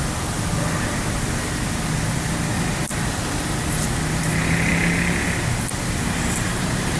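Steady low background rumble with a faint hum, broken by two short sharp clicks, one about three seconds in and one near six seconds.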